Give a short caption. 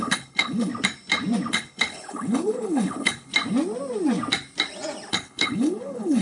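Home-built organ paper-roll punching machine at work.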